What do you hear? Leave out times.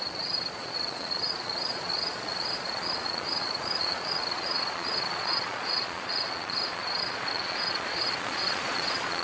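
Insects chirping: a high, rapidly pulsing trill that keeps on evenly over a soft hiss.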